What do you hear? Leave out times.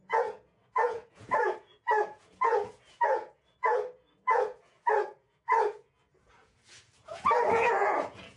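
Rottweiler barking over and over, in bursts of quick barks.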